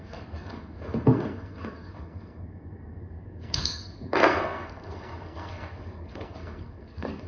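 A dog nosing and rooting through a cardboard box, the cardboard and the paper packing inside rustling, crinkling and bumping in scattered bursts, the loudest about halfway through.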